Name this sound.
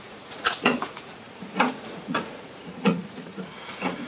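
lug wrench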